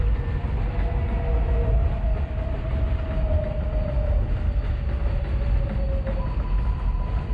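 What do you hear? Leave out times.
R142/R142A subway train running past on the rails: a heavy, continuous rumble with wheel clickety-clack.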